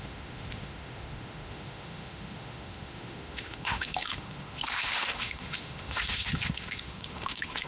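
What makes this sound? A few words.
water splashing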